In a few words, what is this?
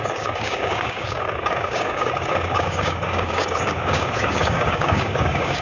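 truck horn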